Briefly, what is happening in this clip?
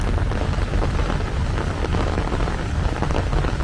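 Steady rain falling, with many close drops ticking sharply against the hiss.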